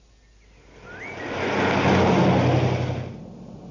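A car driving past on a road, its engine hum and tyre noise swelling up about a second in and fading away shortly before the end.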